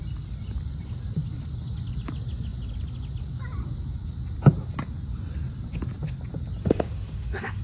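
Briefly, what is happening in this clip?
Tennis balls struck by racquets and bouncing on a hard court: a few sharp pops.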